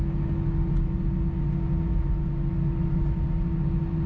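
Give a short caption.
Airbus A320-214 cabin noise from a window seat: a steady low rumble of its CFM56 engines and airframe, with a steady hum and a fainter higher tone running through it.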